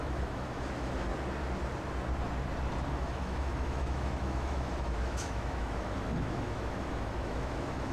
Galatas, Crete, church in the jetty
inside the little church on a jetty
Galatas, Greece